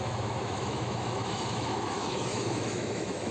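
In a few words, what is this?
train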